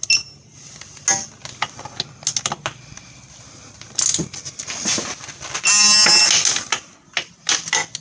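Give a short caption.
Ratchet and torque wrench working on wheel hub bolts: scattered sharp metallic clicks and clinks, a couple of them ringing briefly.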